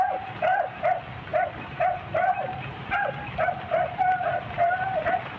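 Hunting dogs barking steadily on a chase, about two to three barks a second with no let-up, as the pack keeps after its quarry.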